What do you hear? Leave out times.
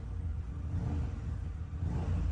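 2023 Honda Transalp 750's parallel-twin engine breathing through an Akrapovic slip-on silencer with its riveted-in baffle, starting up and idling.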